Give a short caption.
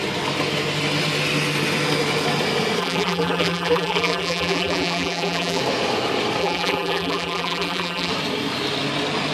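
N gauge model trains running: a small electric locomotive motor whirring, with a steady low hum and occasional light clicks of wheels on the track.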